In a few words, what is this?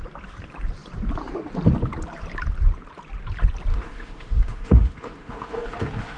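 river water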